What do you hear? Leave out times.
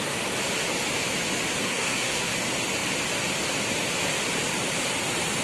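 Muddy floodwater pouring over a low weir in a swollen stream: a loud, steady rush of water.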